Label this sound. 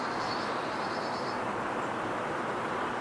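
traffic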